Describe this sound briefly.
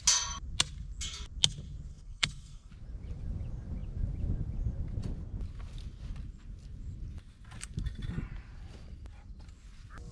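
Wind rumbling on the microphone during outdoor fence work.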